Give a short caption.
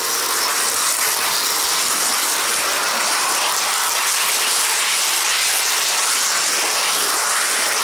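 Model train carrying an onboard camera, rolling along the layout's track.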